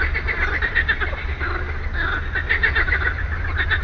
Niévroz, Les Grenouilles du Lac des Pyes / Frogs at the Pyes lake. It was during the week without planes because of the volcano in Iceland. Frogs were soooo happy.
Niévroz, France, 17 April 2010, ~16:00